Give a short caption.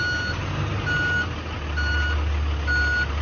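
A dump truck's reverse alarm beeping at an even pace over its idling diesel engine as the truck backs up to be hitched to a trailer.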